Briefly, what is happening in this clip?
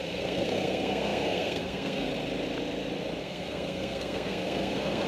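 Motorcycle engine running steadily while riding up a gravel track, heard from the bike itself.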